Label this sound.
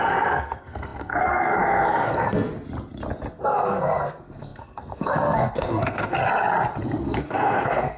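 dog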